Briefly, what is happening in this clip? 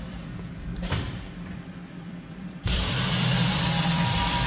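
CNC mill running as the table moves the part into position.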